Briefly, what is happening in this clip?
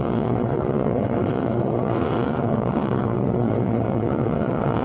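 Twin Pratt & Whitney F119 turbofans of an F-22 Raptor in flight.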